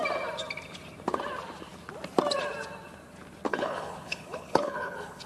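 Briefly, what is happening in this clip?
Tennis rally.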